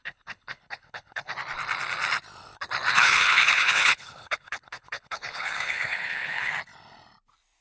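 Asian badger huffing and panting in rapid breathy puffs, about five a second, broken by a few longer, louder hissing breaths. It cuts off about a second before the end.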